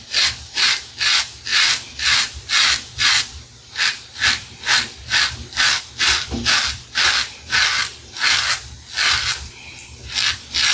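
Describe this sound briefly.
Merkur 34C double-edge safety razor with a Voskhod blade cutting through two days' stubble under lather.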